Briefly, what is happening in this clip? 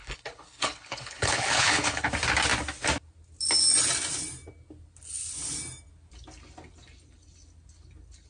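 Rice being washed at a stainless-steel kitchen sink.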